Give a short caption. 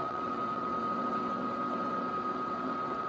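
Milling machine spindle running steadily with a constant high whine over a lower hum while a countersink chamfers holes in a steel bar. Three short sharp clicks come at widely spaced moments.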